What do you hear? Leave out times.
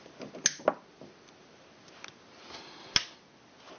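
Handling noise: a steady faint hiss with scattered sharp clicks and light rustles at irregular intervals.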